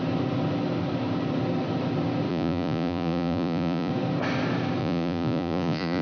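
Steady low hum of room or machine noise, with a faint click about four seconds in.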